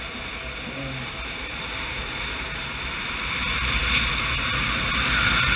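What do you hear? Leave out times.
Wind rushing over the camera's microphone and longboard wheels rolling on asphalt during a downhill run, getting steadily louder as the board picks up speed.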